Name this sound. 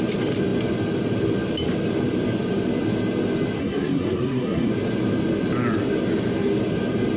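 wrench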